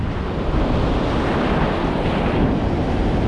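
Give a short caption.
Wind buffeting an action camera's microphone in a low rumble.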